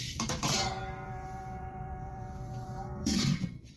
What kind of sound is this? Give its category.
Sound effects > Objects / House appliances